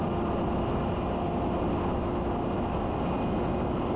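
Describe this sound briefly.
Cabover semi-truck's diesel engine running steadily at highway speed, with a constant rush of tyre and wind noise. The engine's low drone changes tone a few times along the way.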